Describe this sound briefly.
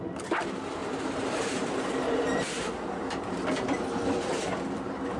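Amtrak Superliner train running, heard in the passage between two cars: a loud steady rushing rattle from the wheels and car connection, with scattered clunks and knocks.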